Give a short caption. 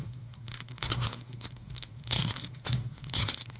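Trading-card pack wrappers being slit open with a knife.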